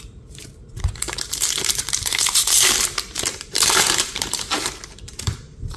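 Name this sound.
foil wrapper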